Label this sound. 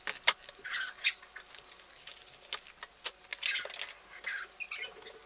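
stapler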